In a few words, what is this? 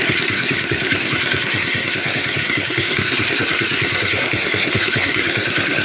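water pump engine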